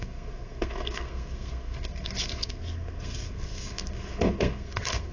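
Trading cards being handled: faint rustling and sliding of card stock, then a quick run of sharp clicks about four and a half seconds in, the loudest sound.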